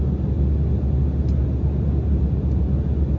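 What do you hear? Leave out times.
Steady cabin noise of an Embraer E190 jet airliner in cruise: an even, low rumble of airflow and engines.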